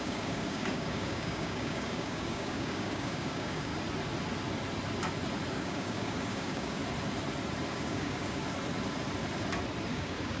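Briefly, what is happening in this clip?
Multi-functional panel edge milling and sanding machine running with a wooden panel feeding through.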